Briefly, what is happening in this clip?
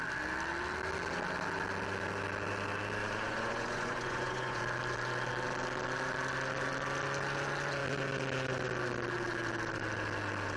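Motorcycle engine heard from on board while riding.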